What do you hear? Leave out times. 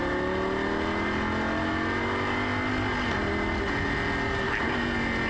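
Lamborghini Gallardo LP560-4's 5.2-litre V10, heard from inside the cabin at track speed.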